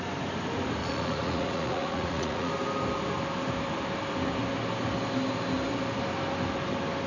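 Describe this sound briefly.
Steady mechanical rumble and noise.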